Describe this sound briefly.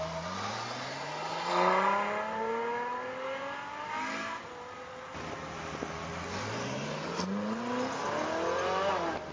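Ferrari V8 sports cars, among them a 458 Italia, accelerating hard: the engine note climbs in pitch again and again, cut short by upshifts.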